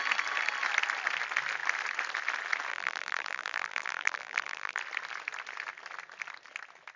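Large audience clapping in applause, a dense patter of many hands that fades away toward the end.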